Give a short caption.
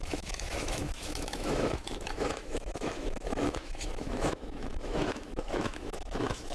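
Close, loud crunching of a block of packed shaved ice being bitten and chewed: a dense, continuous crackle of many small crunches with no pause.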